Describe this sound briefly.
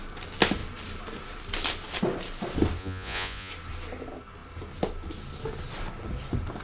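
Plastic shrink-wrap being torn off a trading-card box and crumpled, heard as scattered crackles and rustles.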